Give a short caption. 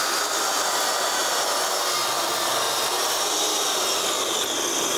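Festool Kapex KS 60 sliding compound mitre saw running at full speed and cutting through a softwood board.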